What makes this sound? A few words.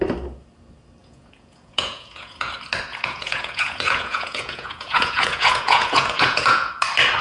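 stirring utensil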